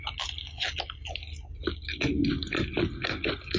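Close-miked biting and chewing of a cheese-topped pizza slice: wet mouth sounds with sharp, crackly clicks, coming about twice a second and loudest in the second half.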